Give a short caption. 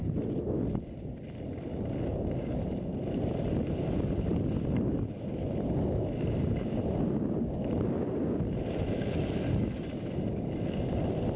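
Wind buffeting a GoPro action camera's microphone with the hiss and scrape of skis running over firm snow during a downhill run.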